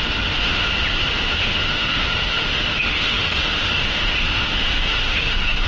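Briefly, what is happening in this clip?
Steady high-pitched insect chorus drone in the forest canopy, with a few brief faint chirps over it.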